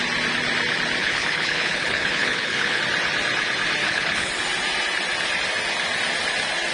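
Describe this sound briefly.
Band sawmill running, its band blade ripping lengthwise through a large teak cant.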